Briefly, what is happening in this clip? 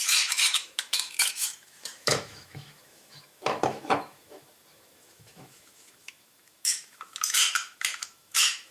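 Metal clicks, scrapes and clatter of Baikal MP-654K CO2 pistols being taken apart by hand: slides drawn off the frames and steel parts set down on a wooden table. It comes in several short bursts with brief pauses between.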